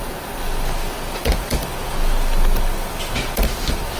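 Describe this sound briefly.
About five sharp, separate keyboard keystrokes at uneven intervals, as a postcode is typed on a computer keyboard, over a low background hum.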